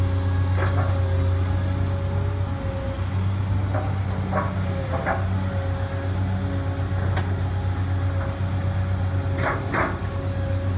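2008 Caterpillar M316D wheeled excavator's diesel engine running steadily under hydraulic load as the boom and bucket are worked, with a steady whining tone over it. Several sharp clanks from the working equipment cut in, two close together about nine and a half seconds in.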